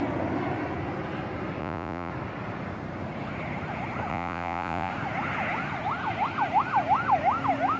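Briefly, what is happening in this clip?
Boeing 737 airliner on final approach passing low overhead.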